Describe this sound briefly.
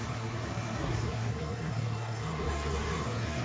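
Hydraulic car-shell baler running: the steady drone and pump whine of its hydraulic power unit as the press lids close over the scrap car body.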